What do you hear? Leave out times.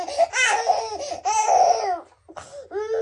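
Infant crying in repeated high-pitched wails with short catches of breath between them, as its face and nose are wiped.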